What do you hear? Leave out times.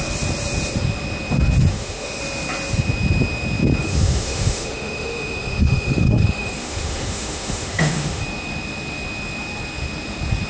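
Wind buffeting the microphone in irregular gusts.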